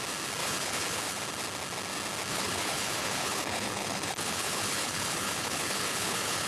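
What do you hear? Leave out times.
Pulsed radio emissions from mobile-phone base-station antennas made audible through a radio-frequency detector: a steady, dense hiss with no rhythm or breaks.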